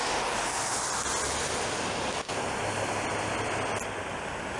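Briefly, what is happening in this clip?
Diesel snow removal machinery running: a loader-mounted snow blower casting snow into a dump truck, with truck engines and passing traffic, a steady rushing noise throughout.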